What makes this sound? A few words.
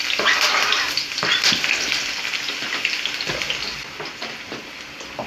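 frying food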